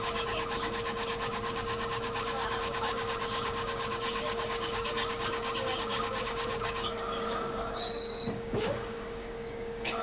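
Gantry personalisation machine running: a steady hum under a fast, even ticking from its moving head. The ticking stops about six and a half seconds in, with a short high beep and a couple of clicks, and starts again near the end.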